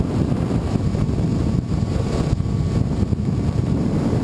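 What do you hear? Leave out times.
Wind rushing over the onboard camera of a Skywalker FPV plane in flight, mixed with the steady drone of its electric motor and propeller.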